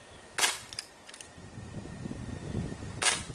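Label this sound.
pellet gun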